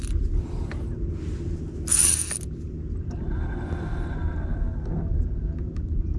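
Okuma spinning reel cranked for about two seconds near the middle, a light gear whir. Before it, two short hissing swishes, one right at the start and one about one and a half seconds in, over a steady low rumble.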